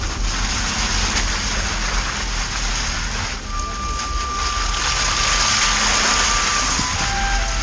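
Wind rushing over an action camera mounted on the outside of a Suzuki off-road vehicle, over the low rumble of the vehicle driving along a muddy dirt track. The sound is steady, with no breaks.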